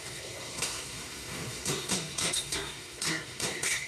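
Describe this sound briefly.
Chicken frying in oil in steel karahis, a steady sizzle, with long metal spatulas scraping and clanking against the pans as the pieces are stirred.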